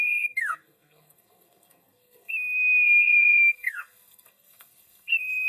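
A caged sirtu songbird whistling its call: a long, high, level note that ends in a quick downward slur. The call ends just after the start, comes whole about two and a half seconds in, and begins again near the end.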